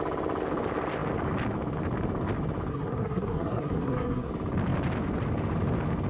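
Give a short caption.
A small tourist boat's motor running with a steady drone.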